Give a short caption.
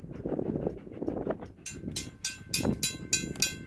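Steam train approaching, a low uneven rumble.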